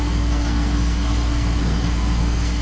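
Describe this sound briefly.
Dishwasher running with a steady motor hum.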